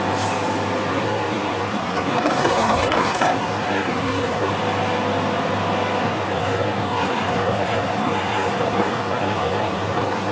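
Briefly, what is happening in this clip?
Steady electric machine hum, with brief rustles of large paper sheets being handled.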